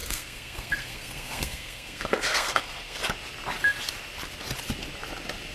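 A hardcover picture book being opened and its pages turned: faint paper rustling and a few soft knocks, the loudest rustle about two and a half seconds in.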